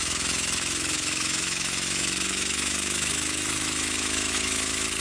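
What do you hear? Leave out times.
Weeden toy steam engine running at high speed: a very fast, even chuff of exhaust beats blurring into a hum, with steam hissing, and the pitch climbing slowly as it speeds up.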